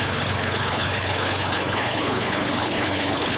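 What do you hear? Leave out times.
Small lawn mower engine running steadily at an even speed.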